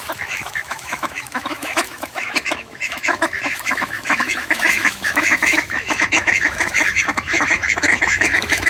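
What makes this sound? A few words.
duck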